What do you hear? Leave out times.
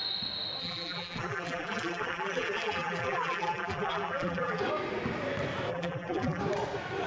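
A basketball bouncing on a hardwood gym court amid the voices and calls of players and onlookers, in a large echoing hall.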